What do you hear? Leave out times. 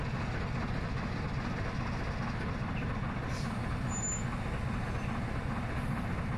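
A freight train of hopper wagons rolls slowly along the rails with wheel noise, clacks and light squeaks. A BDZ class 55 diesel locomotive's engine runs underneath as it moves the wagons.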